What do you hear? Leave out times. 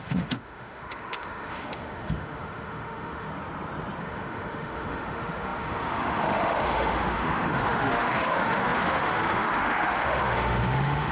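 Street traffic noise heard from a parked car.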